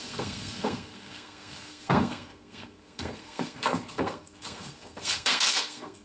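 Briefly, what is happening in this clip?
Wooden flat-pack furniture panels and rails being handled and fitted together: scattered clicks and clunks.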